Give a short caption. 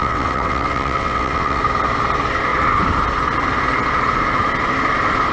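Motobi BS1 50cc scooter engine running at low revs with a steady drone while the scooter rolls slowly in traffic.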